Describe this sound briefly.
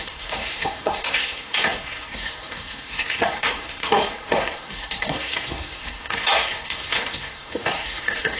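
A spatula repeatedly scraping and clicking against a stainless-steel pan as fennel seeds, dried red chilies and chopped vegetables are stirred while they fry in hot oil, over a steady sizzle.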